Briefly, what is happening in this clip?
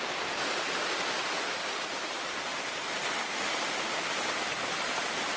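Waterfall in spate after recent rains, a steady full rush of water falling onto rocks, with the fast rocky stream below churning over boulders.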